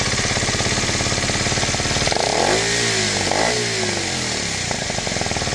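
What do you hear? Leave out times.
Kawasaki Ninja 125's single-cylinder four-stroke engine running under way, with road and wind noise.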